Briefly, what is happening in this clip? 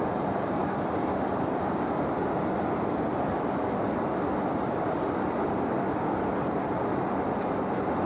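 Steady cabin noise of a jet airliner in descent, heard from a window seat beside the engine.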